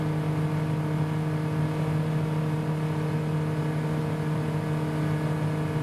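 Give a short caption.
Motorboat engine running under way at a steady speed: an even hum that holds one pitch, with rushing noise beneath it.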